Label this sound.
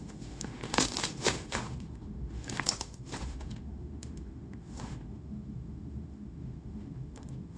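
slime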